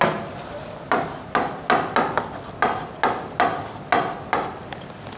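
Stylus tapping and scraping on an interactive display screen during handwriting: about a dozen short, sharp clicks at uneven intervals, dying away near the end.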